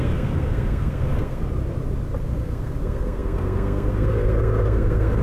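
Motor scooter riding along, with a steady low road and wind rumble. About halfway through, an engine note comes in and slowly rises in pitch as the machine gathers speed.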